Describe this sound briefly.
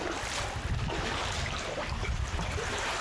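Sea water lapping and trickling around a kayak, with scattered drips and small splashes from the paddle.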